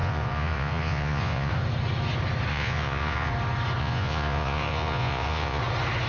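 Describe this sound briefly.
Diesel locomotives hauling a freight train past, a steady low engine drone with fainter steady higher tones over it.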